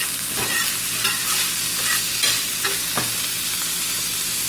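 Bell pepper, shrimp and crab meat frying in butter in a pan, a steady sizzle, with a few light clicks of a utensil stirring the pan.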